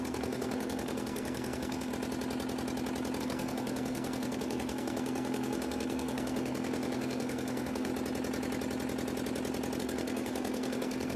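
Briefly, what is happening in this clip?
Boat engine running steadily close by, a fast even chugging over a strong steady hum.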